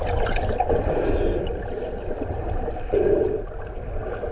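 Water sloshing and gurgling close to the microphone.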